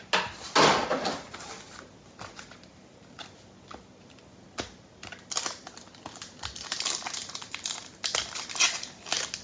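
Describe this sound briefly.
Cardboard trading-card mega box being torn open and handled, with several sharp snaps and rips.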